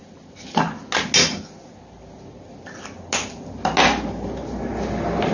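Several sharp taps and clicks as a stiff pattern template and fabric are handled on a cutting mat, the loudest about three and a half seconds in, followed by a soft, steady rustle of fabric being handled.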